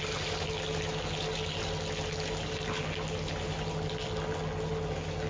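Boiling water being poured from a pot into a roasting pan of dry lasagna noodles, a steady trickling and splashing, with a steady low hum underneath.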